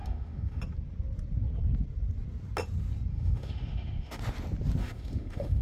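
Livestock bleating, with a couple of sharp clinks of drinking glasses being handled over a steady low rumble.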